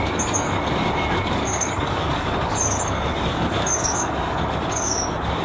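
Heavy diesel semi truck running as it maneuvers, a steady low rumble with a wide noisy wash over it. A short high chirp repeats about once a second over the engine.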